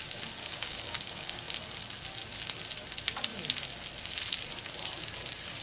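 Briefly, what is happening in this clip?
Raw lamb sizzling on a hot Genghis Khan grill pan: a steady spitting hiss with scattered sharp pops of fat.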